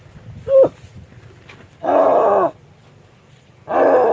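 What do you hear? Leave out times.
A man in a gorilla costume making loud animal-like calls to scare monkeys off a crop.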